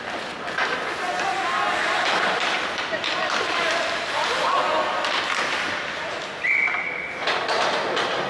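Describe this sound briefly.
Ice hockey play in an arena: sticks and puck clacking in scattered sharp knocks over skates and distant shouting voices.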